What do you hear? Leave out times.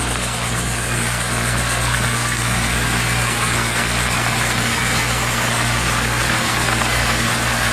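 A steady low motor hum under a hiss of splashing water from an aerating pond fountain.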